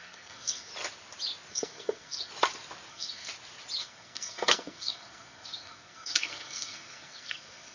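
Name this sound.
bird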